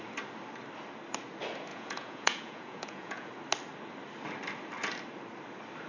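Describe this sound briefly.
Scattered clicks and taps of hard plastic toy parts as a hair-colouring stencil is fitted together and pieces are set down on a glass tabletop.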